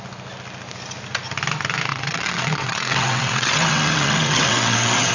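Snow-plowing ATV engine running and revving up about one and a half seconds in, with a plow-equipped pickup truck's engine close by.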